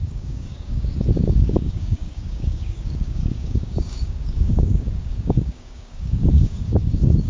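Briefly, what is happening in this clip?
Wind buffeting the microphone in gusts.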